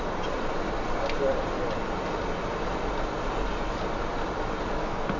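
Steady hum of road traffic.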